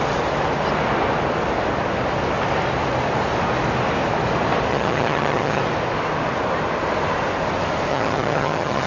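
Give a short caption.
Steady rushing of water and wind, with no clear engine note.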